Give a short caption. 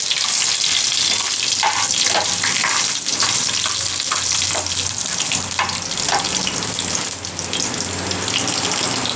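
Tempering of spices, lentils, garlic cloves and dry red chillies sizzling in hot oil in a kadai: a steady hiss with frequent small crackles and pops.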